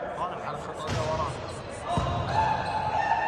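A volleyball is struck hard by hand, a sharp smack about one and a half seconds in with a lighter hit a second before it, echoing in a large sports hall while players shout and call.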